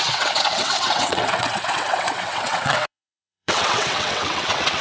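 Water splashing and churning as a crowded catch of fish thrashes inside a seine net drawn tight in a shallow pond. The sound drops out completely for about half a second a little past halfway.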